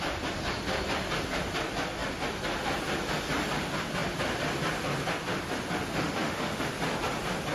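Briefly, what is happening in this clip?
Steam locomotive 3801 working hard up a steep grade: a rapid, steady stream of exhaust beats with steam hiss and carriage wheels on the rails.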